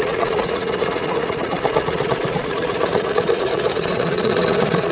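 Sharpening stone on a guided-rod sharpening system rubbing back and forth along a knife's CPR steel blade, a steady rasping of abrasive on steel while the convex (lens) bevel is worked.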